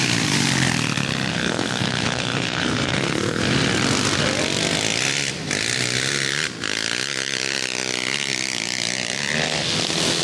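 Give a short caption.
Racing quad (ATV) engines revving, several at once, their pitch rising and falling again and again as the riders open and close the throttle through the corners.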